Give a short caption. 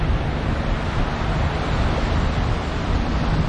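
Small waves washing up on a sandy beach, with wind buffeting the microphone.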